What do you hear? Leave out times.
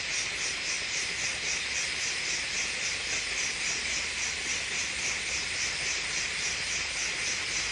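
Crickets chirping steadily: a high trill in regular, evenly spaced pulses over a constant hiss of other insects.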